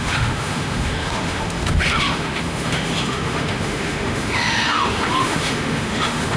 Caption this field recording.
A man was feeding lots of birds, mainly gulls, mallards and coots. Traffic on the background and sometimes people passes. Recorded with Zoom H2n (Mid/Side recording).